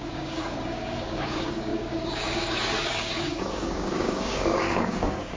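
Steady drone of a running motor, with a stiff broom scrubbing wet stone paving and a stretch of hiss about two seconds in.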